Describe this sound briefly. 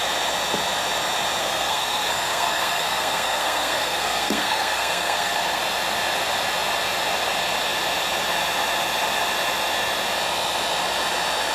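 Electric heat gun running steadily, a constant blowing hiss, aimed at old decals to soften their adhesive so they can be peeled off.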